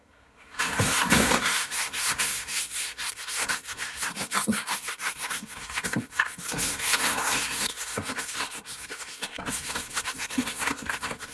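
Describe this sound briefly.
Cloth rubbing wood stain onto bare wooden boards in continuous wiping strokes.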